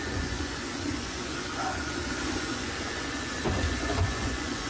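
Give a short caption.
Brastemp BWK14 top-load washing machine filling: a steady hiss of water spraying into the drum, with scattered thuds and clicks as jeans are dropped in.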